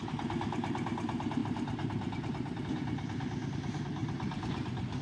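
Dongfeng 32 hp diesel engine of a steel-wheeled peat-land carrier running steadily with an even, rapid pulse as the vehicle drives off.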